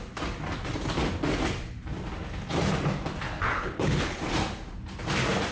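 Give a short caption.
Sheet of vinyl wrap film being handled, stretched and pressed over a car bumper: irregular rustling, crinkling bursts with soft thumps, about half a dozen in all.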